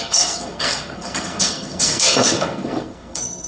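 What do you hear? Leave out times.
Light metallic clinks and taps of steel washers, a nut and a bolt being handled and fitted by hand on a steel carrier frame, several short separate clicks rather than a steady sound.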